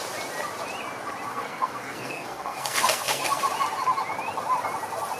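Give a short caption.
A chorus of calling toads and frogs.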